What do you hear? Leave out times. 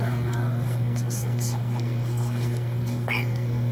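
Steady low electrical hum with soft whispering and faint scratching of a felt-tip fabric marker drawn across a cotton t-shirt.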